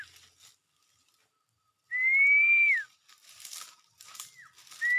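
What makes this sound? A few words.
whistle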